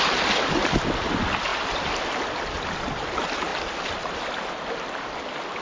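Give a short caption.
Rushing whitewater of a shallow river rapid around a kayak, with paddle strokes splashing and wind buffeting the microphone.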